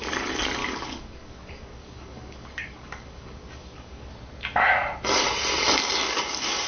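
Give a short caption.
A person slurping ramen noodles and broth from a bowl: three long noisy slurps.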